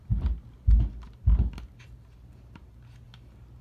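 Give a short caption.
Close handling noise during an unboxing.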